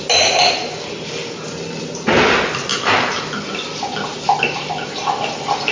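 Two sharp glassy knocks about half a second in as a wine glass is set down on the countertop, then Pinot Grigio poured from the bottle into the wine glass with small, irregular glugs and drips.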